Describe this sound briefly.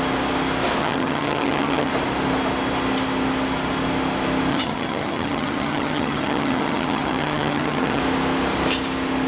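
A steady mechanical hum, with a few short, sharp metal clicks as a snap ring is worked out of a disc harrow's bearing hub with pliers.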